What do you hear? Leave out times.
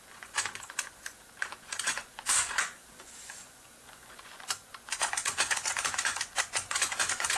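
IBM Model M13 buckling-spring keyboard keys clicking loudly under typing. A few scattered key clicks come first, one of them much louder.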